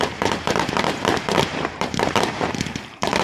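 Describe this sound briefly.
Fireworks display.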